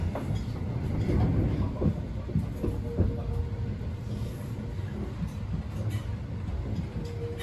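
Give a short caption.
Running noise of the Saphir Odoriko, a JR East E261-series electric train, heard inside the car: a steady low rumble of wheels on rail with scattered clicks and a faint hum that comes and goes.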